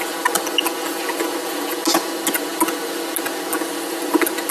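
Typing on a computer keyboard: scattered, uneven key clicks in short runs as a short chat message is typed out and sent. The loudest click comes about two seconds in.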